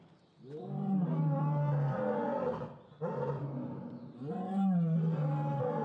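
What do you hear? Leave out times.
A lion roaring bout.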